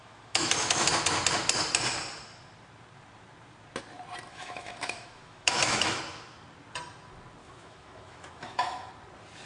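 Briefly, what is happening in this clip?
Metal fork scraping and clinking against a tin can and a frying pan as thick condensed cream of mushroom soup is scooped out, in short bursts.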